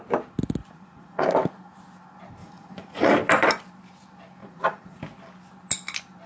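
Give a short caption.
Irregular knocks, taps and clatter of small hardware being handled on a countertop: a microwave turntable motor and alligator-clip leads being picked up and set in place.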